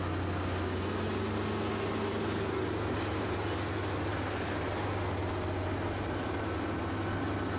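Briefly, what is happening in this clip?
Heavy diesel construction machinery running steadily with a deep, constant drone.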